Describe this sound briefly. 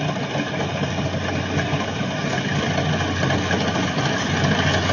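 Kubota DC-70 rice combine harvester running under load as it cuts and threshes: a steady diesel engine hum with threshing and mechanical noise, growing steadily louder as the machine comes right up close.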